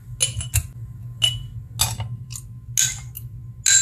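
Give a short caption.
A metal spoon clinking and scraping against glass jars as fruit and syrup are spooned in.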